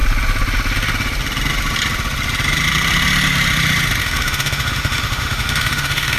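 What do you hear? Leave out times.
ATV engine running under way, its pitch rising and falling as the throttle opens and closes.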